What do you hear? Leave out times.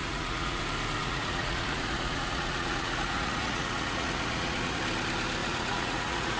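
The replacement four-cylinder engine of a 1993 Nissan Altima idling steadily, heard directly from the open engine bay.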